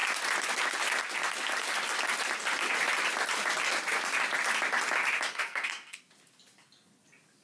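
An audience applauding, many hands clapping at once, which fades out about five and a half seconds in.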